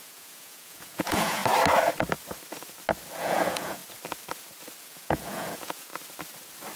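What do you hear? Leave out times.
A series of sharp knocks and short rustling, scuffing noises close to the floor-level camera's microphone.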